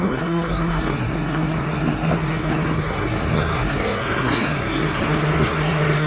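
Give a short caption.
Steady, high-pitched insect drone from the riverbank, with a low, steady motor hum underneath.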